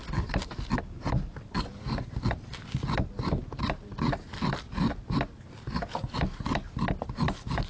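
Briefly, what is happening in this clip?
Kitchen knife slicing the rind off a whole fresh pineapple.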